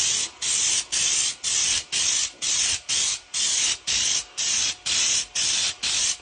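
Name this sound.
spray can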